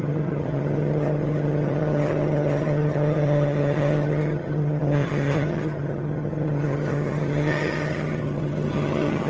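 Bobcat T300 compact track loader's diesel engine running steadily while warming up after a cold start, heard from inside the cab. A higher steady tone rides over the engine note and shifts in pitch a few times.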